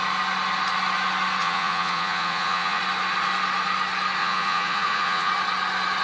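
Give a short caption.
Sound decoder of an HO-scale Rapido GMD SW1200RS model diesel switcher playing its prime-mover sound through the model's small speaker, running steadily at one pitch.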